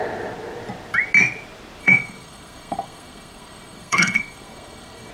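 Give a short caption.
Small metal oil bottle clinking against glass jars and a glass beer mug as it is lifted out and dipped into liquid: about half a dozen short, sharp clinks, each ringing briefly.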